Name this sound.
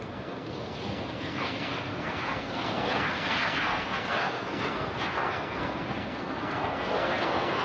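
jet aircraft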